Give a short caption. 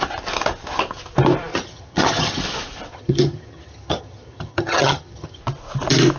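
A Triple Threads football card box being opened and its cards handled: packaging tearing and crinkling, with scattered sharp taps and clicks of cardboard and cards.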